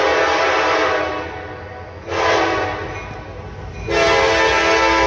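Diesel freight locomotive's air horn sounding its chord in blasts: one fading out about a second in, a short blast just after two seconds, and a long blast from about four seconds in, the closing long–short–long of the standard grade-crossing signal. A low rumble from the approaching train builds near the end.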